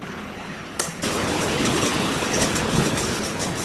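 Steady rush of street traffic, passing vehicles' engines and tyres, cutting in abruptly about a second in.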